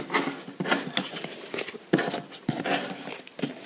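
Handling noise: a string of light, irregular clicks and rustles as Pokémon trading cards and a plastic deck box are moved about by hand.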